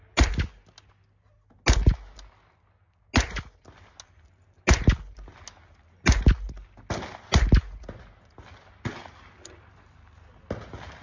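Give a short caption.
A Freedom Ordnance FX-9 9mm carbine firing 124-grain ball ammunition through a solvent-trap-turned-suppressor.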